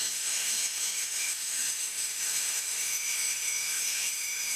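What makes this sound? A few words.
angle grinder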